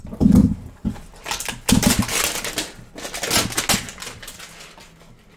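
Cardboard trading-card hanger box and cards being handled on a table: a few soft knocks, then a couple of seconds of rustling and scraping in the middle, dying away near the end.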